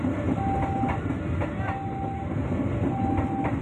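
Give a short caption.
Electric commuter train passing close by, a steady rumble with wheels clicking over the rail joints.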